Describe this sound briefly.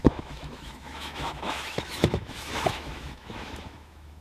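Car stereo wiring harness wires being handled and sorted by hand: rustling with a few sharp clicks of plastic connectors and wire ends, over a low steady hum.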